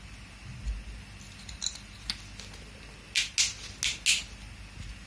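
Small sharp plastic clicks from a walking cane's LED torch head being handled: a few faint ticks, then four crisp clicks in two quick pairs past the middle, as the light is tried and fails to come on.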